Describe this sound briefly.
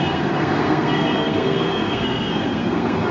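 Steady din of town street traffic below, with short high-pitched horn-like tones sounding several times.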